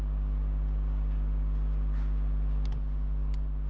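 A loud, steady low hum with a few faint clicks in the second half.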